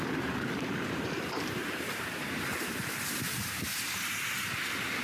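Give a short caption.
Pickup truck towing a car trailer loaded with a car, pulling away over a snowy driveway.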